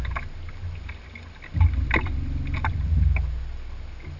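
Boat motor running steadily at low revs, dipping briefly about a second in and picking up again. Three sharp knocks of gear against the boat come near the middle.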